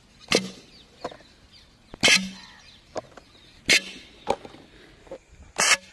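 Homemade plastic-bottle air gun firing: four loud, sharp pops about one and a half to two seconds apart, with fainter clicks between them.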